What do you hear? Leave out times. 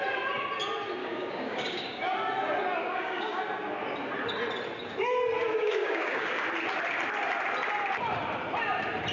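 Basketball being dribbled on a hardwood gym floor during a game, with spectators' voices and shouts echoing in the hall around it.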